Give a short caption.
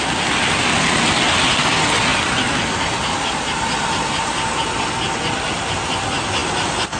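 A 1958 American Flyer S-gauge toy steam train running around its track with a steady, fast rhythmic chuffing clatter.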